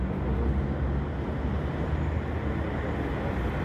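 Steady low rumble of a running motor vehicle, with street noise around it.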